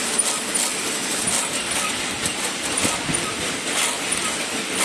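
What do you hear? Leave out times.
Industrial sewing machines running in a room full of them: a steady mechanical clatter with frequent sharp clicks, among them a cylinder-bed machine stitching thick material.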